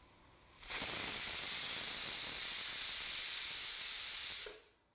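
Stovetop pressure cooker releasing steam through the weighted vent on its lid: a loud, steady hiss that starts about a second in, lasts nearly four seconds and stops abruptly.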